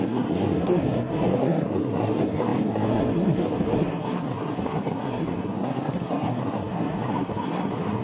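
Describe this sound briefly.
Honda Transalp V-twin motorcycle at road speed: steady engine and road noise under heavy wind rush on the camera microphone.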